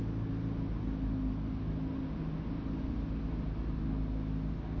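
Chevrolet C8 Corvette Z06's flat-plane-crank V8 running steadily at low revs as the car creeps forward at walking pace.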